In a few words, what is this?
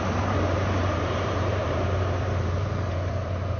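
diesel train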